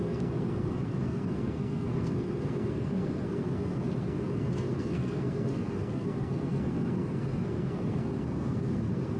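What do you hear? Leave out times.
Steady cabin noise inside an Airbus A330-300 taxiing on the ground: the engines at low taxi power give an even, unbroken drone with a held low hum.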